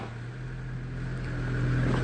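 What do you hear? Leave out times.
Sharp knocks and the brushing of leaves as someone moves through dense shrubs beside corrugated metal sheets.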